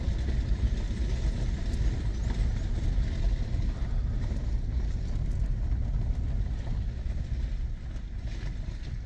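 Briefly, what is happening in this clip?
Cab interior of a Ford F-150 pickup pulling away and driving slowly down a gravel driveway.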